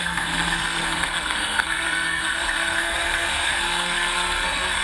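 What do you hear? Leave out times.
Race car engine heard from inside the cockpit at racing speed, its note climbing and dropping again and again through the laps. Wind and drivetrain noise run underneath.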